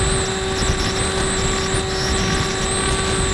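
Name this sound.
RC plane motor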